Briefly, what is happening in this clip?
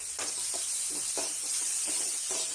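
Tomato and onion mixture sizzling gently in a metal kadai.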